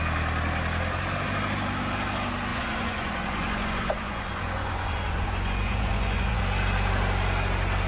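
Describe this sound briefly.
Small dump truck loaded with sand, its engine running at low speed as it creeps through a tight gap.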